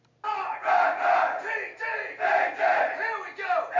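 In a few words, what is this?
group shouting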